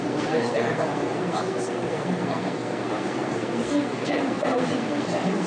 Vassar College, Raymond Avenue, Poughkeepsie, NY, USA - Deece
Recorded inside the ACDC (Deece) at around 11 AM on Monday morning. Recorded with an iPhone